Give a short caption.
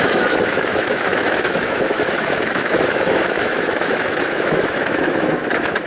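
Road and engine noise inside a moving car, played back sped up, heard as a dense, steady crackling hiss with no clear engine note.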